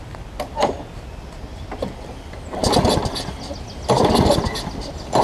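Briggs & Stratton Quantum engine on a push mower being pull-started: three pulls of the recoil starter rope in the second half, each cranking the engine over without it catching. A single knock about half a second in.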